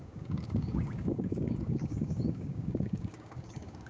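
Wind buffeting the microphone in uneven low gusts, starting about half a second in and easing off near the end.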